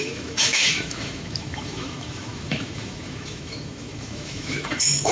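Short bursts of scraping and clatter from plastic feeding plates as baby macaques eat from them: one at the start, another just before half a second in, and a cluster near the end, quiet in between.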